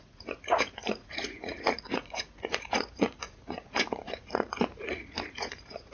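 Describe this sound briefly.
Close-miked mouth chewing a mouthful of fish roe, a dense run of small wet pops and clicks as the eggs burst between the teeth, with a few louder snaps.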